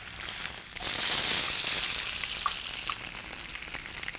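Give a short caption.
Chopped onions frying in hot oil in a pan.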